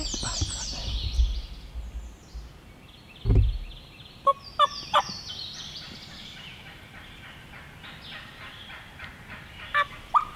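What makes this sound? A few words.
wild turkey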